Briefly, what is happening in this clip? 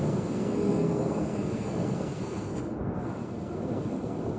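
Small geared electric motors of a radio-controlled toy wheel loader whirring as it drives over gravel and pushes its bucket into a pile.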